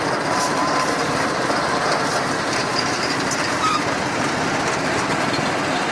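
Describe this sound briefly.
A small motor running steadily.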